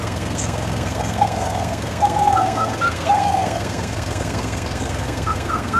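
Birds calling over the steady low hum of an idling vehicle engine. A short three-note phrase comes twice, near the middle and near the end, and several longer, lower calls come in the first half.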